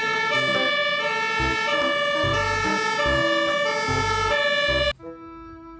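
Fire truck siren sounding loudly, stepping back and forth between high and low tones, with low rumbles underneath. It cuts off suddenly about four and a half seconds in, leaving a quieter held tone and a couple of clicks.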